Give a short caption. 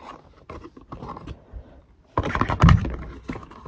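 Cardboard carton being handled and opened: scattered clicks, scratching and crinkling of the card.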